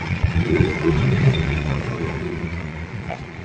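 Motorcycle engines running at low speed, growing quieter over the last couple of seconds.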